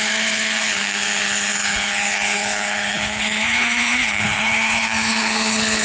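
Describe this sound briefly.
Traxxas TRX 3.3 two-stroke nitro engine running at a high, steady pitch.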